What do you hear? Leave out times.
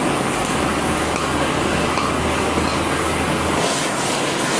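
Steady hissing roar of an oxy-acetylene torch heating a Damascus steel sword guard. Several light hammer taps on the hot steel over the anvil horn fall in the first two thirds.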